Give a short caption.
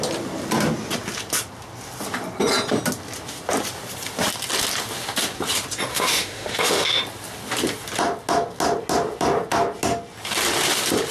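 Irregular knocks and metallic clinks of a plastic hammer tapping on a gearbox casing to free a stuck part.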